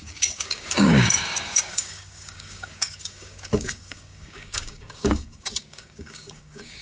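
Metal parts of a Dana 30 differential clinking and knocking as the ring-gear carrier, its bearings and shims are handled and worked into the axle housing: scattered light metallic clicks, two dull knocks, and one louder sound that drops in pitch about half a second in.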